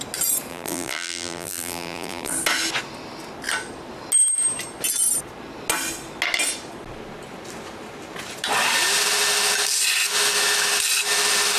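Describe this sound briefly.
Scattered metallic clicks and knocks of steel parts on a steel bench.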